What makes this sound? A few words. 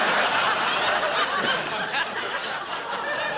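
audience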